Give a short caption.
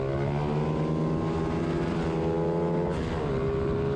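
Several 90cc pit bike engines racing together, each rising and falling in pitch as it revs out and shifts, over a steady low engine drone.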